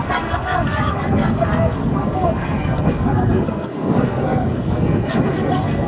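Several people's voices talking and shouting over one another, with wind rumbling on the microphone.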